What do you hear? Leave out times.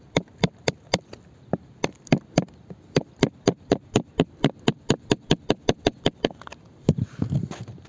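A metal tool tapping and chipping at rock.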